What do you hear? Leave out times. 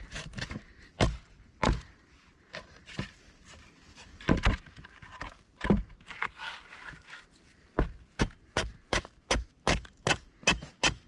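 Sawn wooden boards clattering and scraping as they are handled and laid down.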